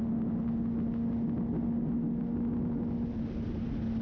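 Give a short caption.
Kawasaki ZX-10R's inline-four engine running at a steady highway cruise. Its pitch holds level.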